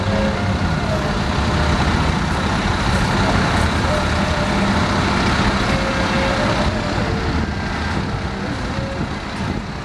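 Street traffic: a steady rumble of cars and trucks passing on a busy city road.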